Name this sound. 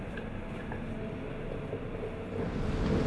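room ambience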